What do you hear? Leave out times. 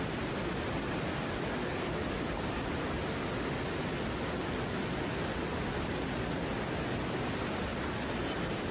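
Steady rushing of water from indoor waterfalls and fountains, an even hiss with no distinct events.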